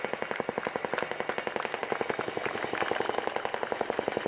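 Boeing Chinook HC6A tandem-rotor helicopter in flight, its two rotors giving a steady, rapid blade thudding of about ten beats a second.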